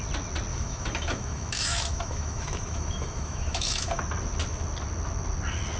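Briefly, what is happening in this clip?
Hand ratchet wrench worked on the miter saw stand's mounting bolts.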